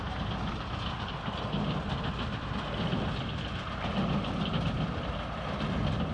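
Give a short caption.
Tractor engine running under load while it pulls and drives a Jay-Lor vertical TMR feed mixer wagon, the mixer rattling and clattering steadily as it unloads feed along the bunk.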